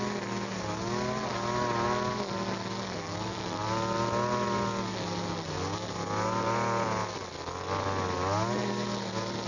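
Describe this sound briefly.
Small petrol engine of a handheld garden cutting tool running hard under load, its revs rising and falling continually as it cuts through growth.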